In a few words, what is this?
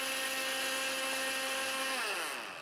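blender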